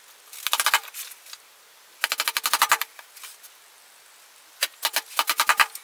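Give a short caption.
Chisel struck with a rubber mallet, cleaning out bowtie recesses in a wooden slab: short bursts of fast, evenly spaced blows with pauses between.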